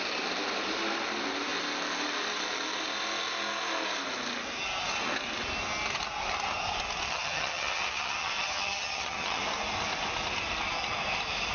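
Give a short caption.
Several IAME Leopard 100cc two-stroke kart engines racing, their pitch rising and falling again and again as the drivers come off and back on the throttle through the corners.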